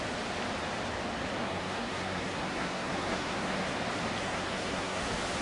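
Strong wind rushing steadily through the trees in a windstorm, an even, unbroken noise.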